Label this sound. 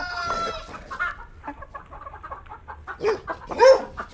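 chicken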